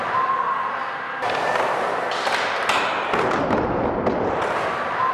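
Skater slamming on a wooden vert ramp: body and loose skateboard sliding and knocking on the plywood, with steady rolling noise and several sharp thuds and clacks.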